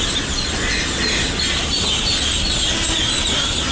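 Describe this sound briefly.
A large flock of laying-duck ducklings peeping continuously, many high chirps overlapping into a steady chatter.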